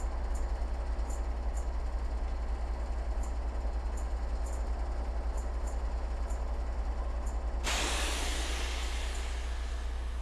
Vilnius train station platform sounds; recorded with ZOOM H5.